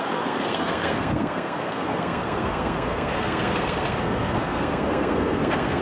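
Steady rumbling roar of airliner jet engines, swelling a little toward the end, with a few faint clicks.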